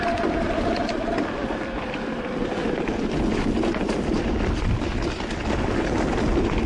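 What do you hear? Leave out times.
Electric mountain bike riding over rough, rocky trail.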